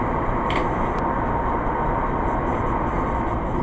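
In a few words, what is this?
room tone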